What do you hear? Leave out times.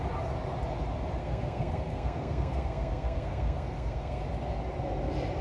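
A Thomson-East Coast Line metro train (set CT251) running at speed through a tunnel, heard from inside the leading car.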